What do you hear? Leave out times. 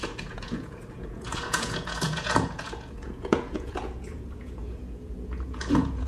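A Weimaraner eating dry kibble from a plastic bowl: rapid clicking and clattering of kibble against the plastic.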